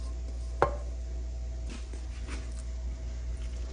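Kitchen utensils and dishes knocking while food is dished up: one sharp knock about a second in, then a few faint taps, over a steady low hum.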